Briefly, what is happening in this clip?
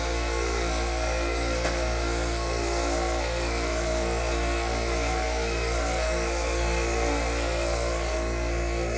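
Harbor Freight McGraw 8-gallon 1.5 HP oil-free air compressor running steadily, its motor and pump filling the tank with a constant drone.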